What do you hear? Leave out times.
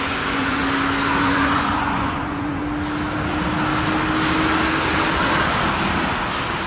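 Ikarus C42B ultralight's piston engine and propeller running steadily, heard close on board during a crosswind landing.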